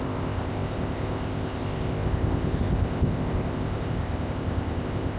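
Hankyu electric train moving along the platform: a steady rumble of wheels on rail with a low, even motor hum.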